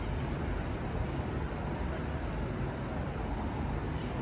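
Busy city street ambience: a steady, low rumble of road traffic with no single event standing out.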